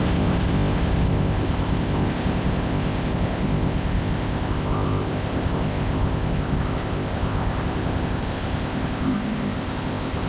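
Steady rush of water around a river rapids raft moving along its channel, mixed with a low rumble of wind on the microphone.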